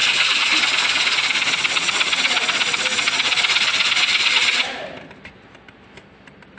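Compressed-air blow gun hissing loudly as it blasts air onto a ball bearing fitted with a small sheet-metal spinner blade, driving it at high speed. The air cuts off suddenly about four and a half seconds in, leaving the bearing spinning on freely with a quieter whir and fine, rapid ticking.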